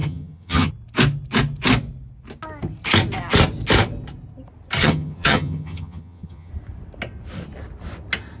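Cordless impact driver hammering in short bursts as it runs bolts down through a steel swivel seat base, tightening them. The bursts come in three groups over the first six seconds, with only faint clicks after that.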